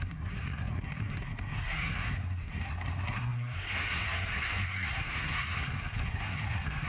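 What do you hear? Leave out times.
Nissan GT-R's twin-turbo V6 driven hard on a track lap, heard from inside the cabin over heavy wind and tyre noise. The engine note climbs and falls repeatedly as the car accelerates out of corners and brakes into them, with several brief drops in between.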